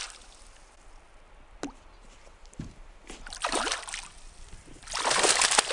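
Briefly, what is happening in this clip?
A hooked bass thrashing and splashing at the water's surface beside the boat while being played on the line, in three separate splashes.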